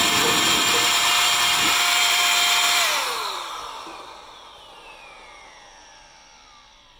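Handheld cordless electric air blower running at full speed with a high whine and rushing air. A little over two and a half seconds in it is switched off, and the motor spins down, its whine falling in pitch and fading away.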